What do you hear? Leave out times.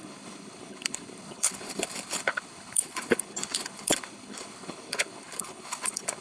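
Small steel wrench parts handled and fitted together by hand.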